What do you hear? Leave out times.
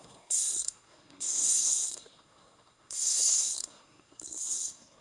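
Fly reel's click-and-pawl ratchet buzzing in four short bursts as line is pulled off the reel.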